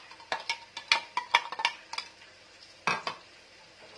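A metal spoon clinking and scraping against a glass jar while stirring, in a run of light taps, then one louder knock about three seconds in.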